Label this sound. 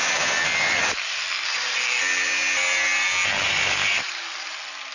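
power tool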